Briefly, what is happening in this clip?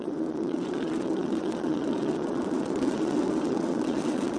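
Steady wind rushing over a gliding FPV plane's onboard microphone, its motor off, with faint radio crackle from the video link now and then.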